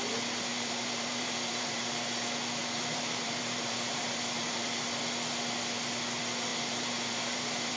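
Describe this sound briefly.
Microwave oven running: a steady hum with the rushing noise of its cooling fan, unchanged throughout.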